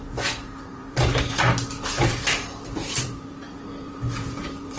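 Scattered knocks and clunks from a manual die-cutting machine being loaded and cranked with a metal cutting die, with short low rumbles between them and a faint steady hum underneath.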